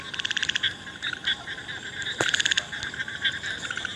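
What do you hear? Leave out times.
Steady background chorus of frogs calling in rapid pulsing trills.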